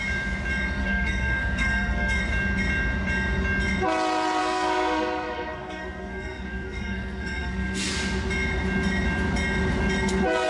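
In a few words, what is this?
train horn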